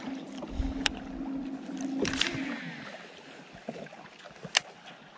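A cast with a baitcasting rod: the reel's spool whirs briefly about two seconds in, over a steady low hum from the boat's motor that stops soon after. A few sharp clicks stand out, one before the cast and one near the end.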